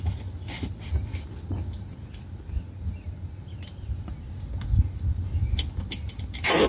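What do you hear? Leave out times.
Hands working a cable in black corrugated plastic conduit: irregular rustling, clicks and knocks.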